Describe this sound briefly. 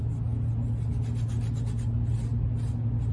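A round paintbrush rubbing acrylic paint onto a canvas in short strokes, faint under a steady low hum.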